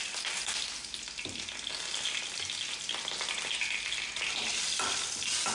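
Hot sesame oil sizzling and crackling in a kadai during a tadka of mustard seeds, curry leaves and asafoetida, with a steady patter of small spatter pops. There is a sharper click about five seconds in.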